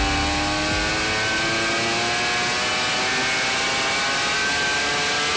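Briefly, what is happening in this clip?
Turbocharged Mazda 20B three-rotor rotary engine pulling under load on an engine dyno.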